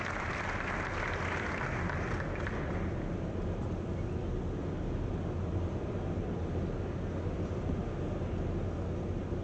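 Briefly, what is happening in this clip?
Audience applauding.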